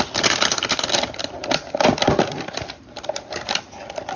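Crackling cellophane shrink wrap being torn off a cardboard trading-card box, then the box's cardboard flap pulled open, with one sharp snap about two seconds in and quieter crinkling after.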